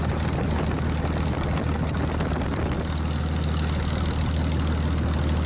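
Hawker Hurricane Mk XII's Merlin 29 V12 engine and propeller running steadily at low power on the ground, heard from inside the open cockpit.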